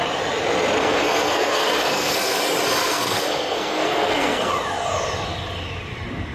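Makita miter saw starting up and cutting through an aluminium U-channel for about three and a half seconds. After the trigger is released the blade winds down with a falling whine.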